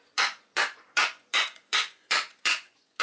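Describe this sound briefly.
Blows driving wedges into a block of oak to cleave it: a few separate strikes.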